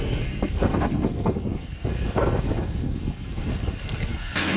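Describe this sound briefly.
Freight car running on the rails: a heavy low rumble with frequent metallic clanks and rattles from the car body.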